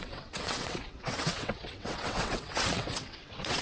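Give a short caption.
Close crackling, snapping and rustling of moss and forest litter as hands pick winter chanterelles from the ground and handle them.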